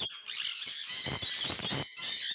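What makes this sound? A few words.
lorikeet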